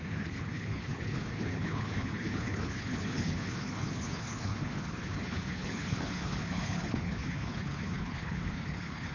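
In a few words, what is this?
traffic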